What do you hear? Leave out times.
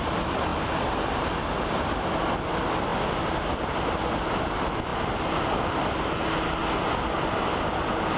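Steady in-flight noise from a Multiplex EasyStar RC foam plane: air rushing over the onboard GoPro, with the electric pusher motor and propeller holding a constant tone.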